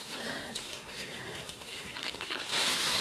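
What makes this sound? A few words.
plastic bag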